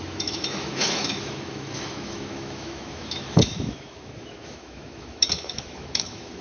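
Steel hand tools and parts clinking and clanking against a John Deere 5045 4x4 front axle as it is worked on with wrenches. There are scattered short metallic knocks, the loudest a sharp clank about halfway through with a brief ring.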